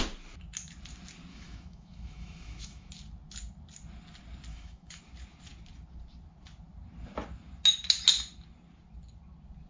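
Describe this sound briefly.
Metal tools and axle parts being handled.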